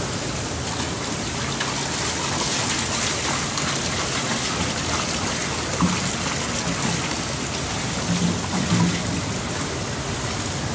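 Liquid rust remover poured in steady streams from plastic jugs, splashing onto a rusty cast-iron small-block Chevy engine block and into the solution pooled in a plastic tub. A couple of soft knocks come through near the middle and towards the end.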